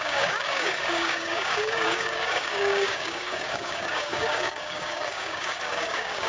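A large crowd outdoors: many overlapping voices over a steady hiss, with a few short held voice notes standing out now and then.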